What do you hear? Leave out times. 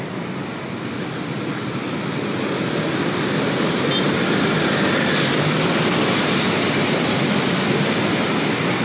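Dense city traffic.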